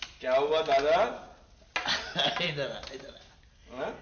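A person's voice in two short phrases, with a few sharp clicks.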